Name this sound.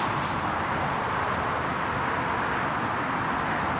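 ambient noise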